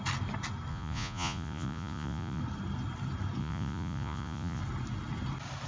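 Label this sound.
cooking pot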